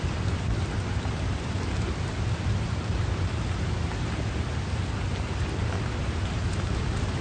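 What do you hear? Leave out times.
Steady heavy rain falling on grass and foliage, a constant even hiss with scattered close drop ticks and a low steady rumble underneath.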